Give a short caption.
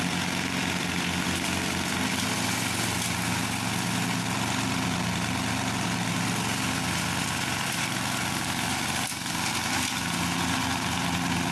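Riding lawn mower's engine running steadily, with one brief dip in level late on.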